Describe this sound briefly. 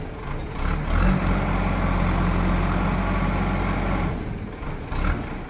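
JCB backhoe loader's diesel engine running.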